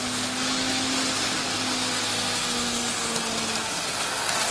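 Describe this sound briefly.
Kato N scale GE AC4400CW locomotive running on DC and pulling four loaded coal hoppers: a quiet, steady motor hum over an even hiss of the train rolling on the track.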